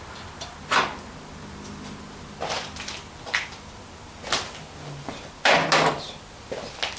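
Irregular sharp clicks and clunks of tools and parts being handled in a car's engine bay, about seven in all, the loudest a pair close together about five and a half seconds in.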